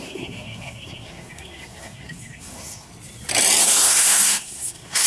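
Birds chirping, then two loud bursts of a power tool running, each about a second long, one starting around three seconds in and the second near the end.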